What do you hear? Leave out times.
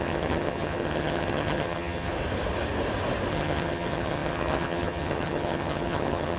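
Freight train cars rolling past close by: a steady rumble of steel wheels on rail.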